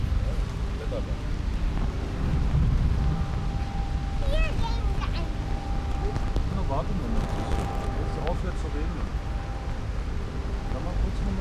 Plänterwald, Berlin, Germany - standing still, rain
forest path, few raindrops, standing under high bush, little girl of great laughter with tiny basket in her hand and her father join, sounds of cement factory, turning wheel, screams of people, winds
Sonopoetic paths Berlin